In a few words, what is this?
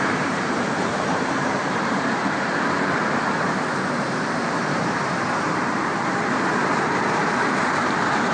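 traffic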